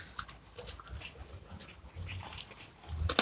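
Close-up chewing and biting into crispy fried fish: faint crunches and wet mouth clicks, coming thicker near the end.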